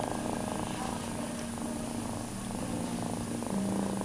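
Domestic cat purring steadily and loudly, held in the arms and cuddled close to the microphone.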